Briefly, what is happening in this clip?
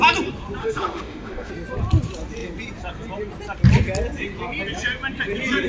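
A football being kicked during a five-a-side game, with a few sharp thuds.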